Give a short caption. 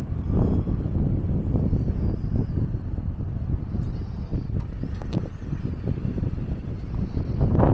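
Wind buffeting the camera microphone on an exposed coastal headland.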